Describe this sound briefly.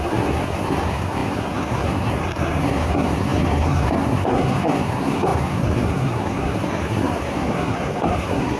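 Shrimp, calamari, peas and tomato sizzling and bubbling in a frying pan while a plastic spoon stirs, with scattered light scrapes and knocks.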